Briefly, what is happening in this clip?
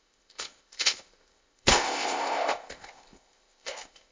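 Gunshots on a cowboy action shooting stage.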